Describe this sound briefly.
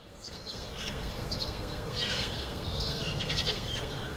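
Many small birds chirping and calling over a steady outdoor background hiss.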